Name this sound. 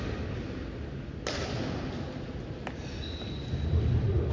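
badminton racket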